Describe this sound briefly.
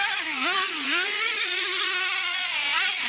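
Traxxas T-Maxx 2.5 nitro RC truck's small two-stroke glow engine revving up and down again and again as the truck is driven.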